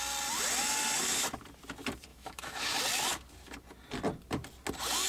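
Yellow cordless electric screwdriver running in three short runs, driving screws into car trim: a long run at first, a brief one about two and a half seconds in, and another starting near the end.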